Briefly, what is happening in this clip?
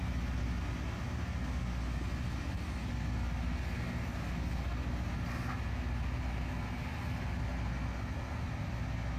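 Loram rail grinding train working along the track, its diesel engines and rail-grinding stones making a steady, loud low drone with a noisy hiss above it.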